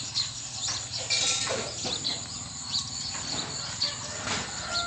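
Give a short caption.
Outdoor ambience: scattered short high bird chirps.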